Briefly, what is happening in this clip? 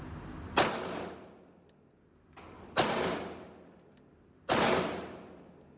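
Canik TP9SFX 9 mm pistol fired at an indoor range: single sharp reports, each with a ringing echo.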